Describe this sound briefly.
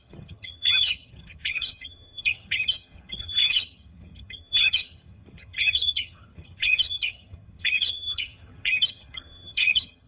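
A caged prenjak kepala merah (a rufous-headed tailorbird-type songbird) calls over and over in a harsh, noisy chattering.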